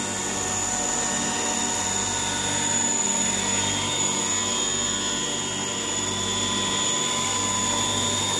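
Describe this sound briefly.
Radio-controlled scale Sikorsky MH-60S Seahawk helicopter flying in hover: steady rotor and drive noise with a high, even whine.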